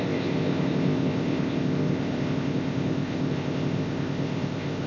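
Boat's outboard motor running steadily at cruising speed, a constant hum over the rush of water and wind.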